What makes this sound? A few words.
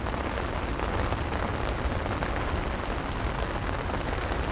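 rain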